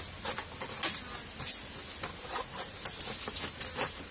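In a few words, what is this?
forest ambience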